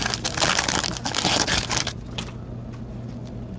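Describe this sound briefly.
Fleer Ultra hockey card pack wrapper crinkling as it is crumpled in the hands.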